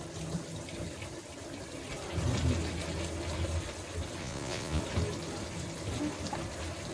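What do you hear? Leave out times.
Pork, liver and carrots sizzling steadily in a wok.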